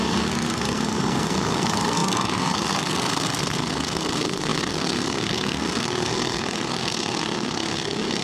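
A pack of 13 hp kart engines running together as the karts race around the track, a steady blended drone of many engines at once.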